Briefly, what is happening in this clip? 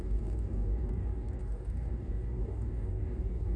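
Steady low rumble of a car driving at road speed, heard from inside the cabin: tyre and engine noise with a faint steady hum.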